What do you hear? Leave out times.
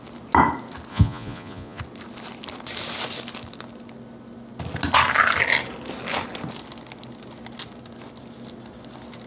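Food preparation in bursts: the papery skin of a new onion being peeled and torn with crinkling, and a kitchen knife cutting into the onion on a wooden chopping board.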